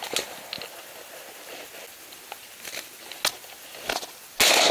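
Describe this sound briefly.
Three shotgun shots from a double-barrelled shotgun fired at flying pigeons.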